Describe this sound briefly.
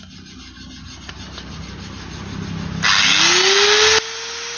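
Electric angle grinder switched on.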